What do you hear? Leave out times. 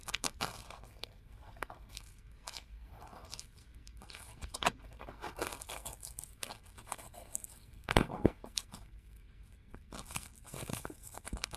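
Cotton swabs rubbing and scraping in both ears of a binaural microphone at once: close, irregular crackling and scratching with sharper, louder scrapes now and then.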